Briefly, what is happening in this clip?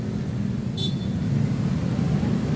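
City street traffic.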